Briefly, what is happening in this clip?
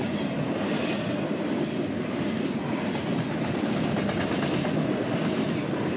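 Double-stack intermodal well cars of a freight train rolling past: a steady rumble of steel wheels on rail, with irregular clicks and clanks from the wheels and cars.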